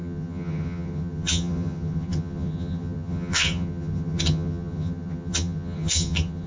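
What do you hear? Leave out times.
Bean slider fidget toy being slid back and forth in the hand.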